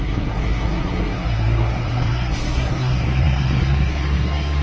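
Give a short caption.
Metro-North diesel work locomotives (a BL14CG, a BL20GH and a GP35R) running as they roll slowly past, a steady low engine rumble.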